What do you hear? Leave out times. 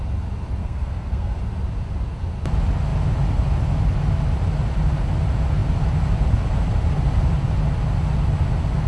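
Bell Boeing V-22 Osprey tiltrotor running.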